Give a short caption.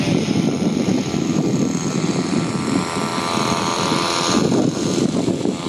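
Lazer 25cc petrol engine and propeller of a scratch-built 82-inch de Havilland Chipmunk RC model plane, buzzing steadily as it flies past overhead.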